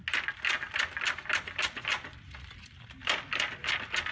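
Wooden flax brake being worked fast, its upper blades slamming down into the lower ones to crush retted flax stalks and crack the woody shives free of the fibre. Sharp wooden clacks about three or four a second, with a pause of about a second midway before they start again.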